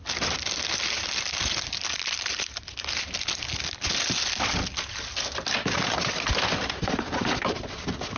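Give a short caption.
Crumpled kraft packing paper and plastic parts bags rustling and crinkling as they are handled inside a cardboard box, in several long stretches broken by short pauses.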